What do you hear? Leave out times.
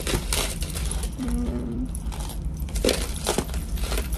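Metal costume jewelry (chains, charm bracelets and charms) clinking and jingling as pieces are handled and sorted, a scattered run of light clicks.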